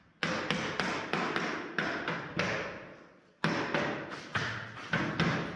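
Hammer tapping on a window frame as it is fitted: a quick run of sharp blows, about three a second, with a pause of under a second just after the middle before the blows resume.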